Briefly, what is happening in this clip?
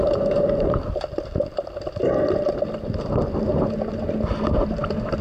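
Underwater sound close to a submerged algae-covered pillar: water gurgling, with many irregular small clicks and pops.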